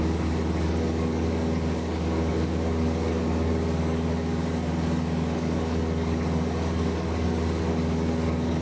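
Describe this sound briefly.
Cessna 172's piston engine and propeller running steadily in flight, heard inside the cabin as a loud, constant drone.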